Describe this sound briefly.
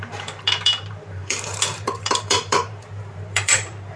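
Metal utensils clinking and knocking against a cooking pot while soaked chana dal is added to milk: a dozen or so short, irregular clinks.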